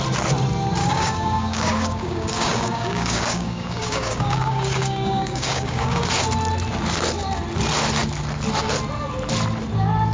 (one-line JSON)
{"title": "Tainan south gate 台南大南門 - Walking on the graveled path", "date": "2014-06-28 16:30:00", "description": "Walking on the graveled path in the historical monument. 行經大南門古跡中的石子路", "latitude": "22.99", "longitude": "120.20", "altitude": "17", "timezone": "Asia/Taipei"}